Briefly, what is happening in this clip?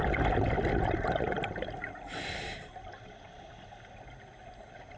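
Scuba diver breathing through a regulator underwater.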